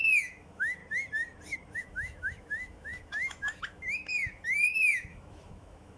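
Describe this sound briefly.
Rose-ringed (Indian ringneck) parakeet whistling and chirping: repeated arched whistles and short rising and falling notes, broken by quick trains of clicks.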